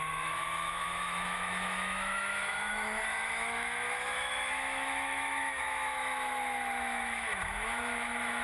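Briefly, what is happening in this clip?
Honda CBR1000RR's inline-four engine through a full Akrapovic exhaust, running hard at track speed with wind rush.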